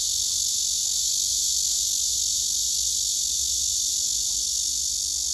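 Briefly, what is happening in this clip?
Black cicadas (Cryptotympana atrata) singing in chorus.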